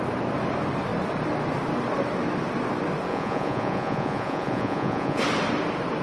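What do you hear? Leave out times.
SEPTA Broad Street Line subway train in the station.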